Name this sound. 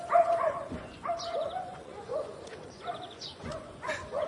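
dog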